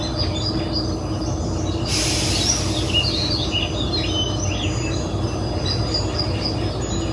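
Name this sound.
breathing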